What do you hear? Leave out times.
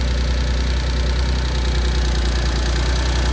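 1997 Suzuki Carry kei truck's three-cylinder engine running, its pitch repeatedly dipping and rising as the revs change.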